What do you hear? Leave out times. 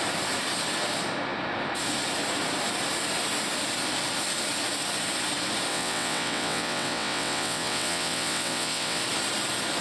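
Compressed-air paint spray gun hissing steadily as the car's panels are sprayed.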